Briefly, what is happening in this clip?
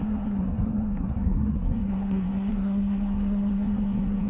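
1966 TVR Grantura's 3.5-litre V8 through its custom exhaust, heard from a camera on the car, accelerating up through the gears.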